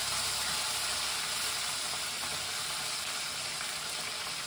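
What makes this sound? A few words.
frying fish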